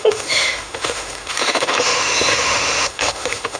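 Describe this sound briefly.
Close rustling and scratching against the camera.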